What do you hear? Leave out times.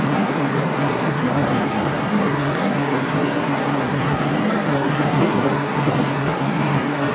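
Electric fan running steadily: an even rush of air with a low, steady hum under it.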